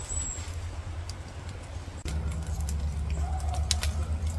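Open wood campfire crackling, with scattered small pops and ticks over a steady low rumble; the rumble gets louder abruptly a little over two seconds in.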